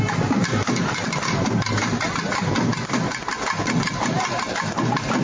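Loud, continuous procession din: rapid, dense strokes on traditional frame drums over crowd noise and a steady low hum.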